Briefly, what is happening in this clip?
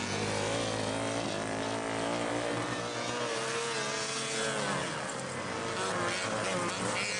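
Several racing karts' small engines running around a dirt oval, their pitch rising and falling as they accelerate, lift and pass.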